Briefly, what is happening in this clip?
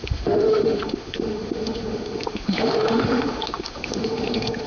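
Muffled underwater sound through the microphone of a submerged waterproof camera: water sloshing and moving against the camera body in uneven swells, with scattered sharp clicks and an occasional louder thump.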